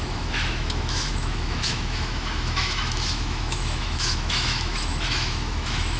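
Steady low hum of shop machinery, with scattered light clinks and rustles of engine parts and hardware being handled during engine assembly.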